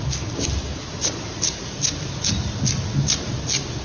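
Fingers pinching and lifting off honey-coated facial skin in a face massage, making short crisp clicks in a steady rhythm, about two or three a second.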